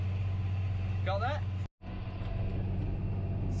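Steady low drone of a tractor engine heard from inside the cab while it pulls a seeding bar. It cuts out abruptly for an instant just before two seconds in, then carries on unchanged.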